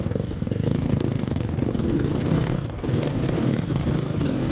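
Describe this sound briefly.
Dirt bike engine running under way on a rough trail.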